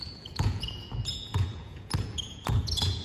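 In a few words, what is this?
basketball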